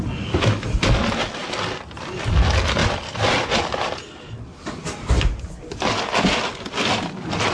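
Ice cubes crunching and rattling in a plastic tub as whole fish are pressed and packed down into the ice, in irregular bursts.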